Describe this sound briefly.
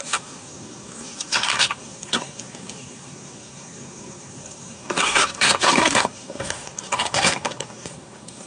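Intermittent clicks, taps and metallic rattles from handling the metal chassis and parts of a Dell PowerEdge R710 rack server.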